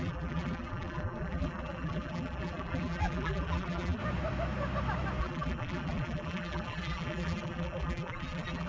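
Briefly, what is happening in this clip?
Steady, even hum of an electric air blower running to keep an inflatable jousting arena inflated.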